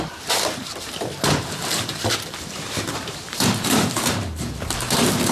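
A series of irregular knocks and rustles, the sounds of things being handled, several in quick succession near the middle and again near the end.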